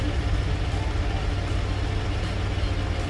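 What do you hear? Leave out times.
1994 Ford Bronco's V8 engine idling steadily.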